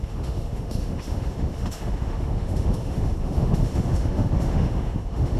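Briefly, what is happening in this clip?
A mountain bike ridden fast down a dirt trail, heard from the rider's own camera: a steady rumble of wind and tyres on dirt with the bike clattering and rattling over bumps.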